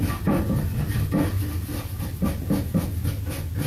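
Bristle brush scrubbing over silver leaf in a series of short, irregular, faint strokes, brushing the loose leaf off the areas without adhesive so the stencil pattern shows.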